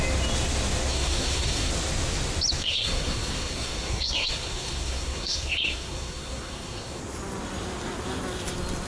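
Forest ambience: an insect buzzing, easing off about two-thirds of the way through. A bird gives three short chirps about a second and a half apart, each a quick drop in pitch.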